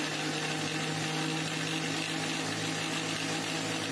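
Electric mixer grinder running steadily at full speed, its motor whining with a constant hum as the blades churn coriander leaves and green chillies in water into a paste.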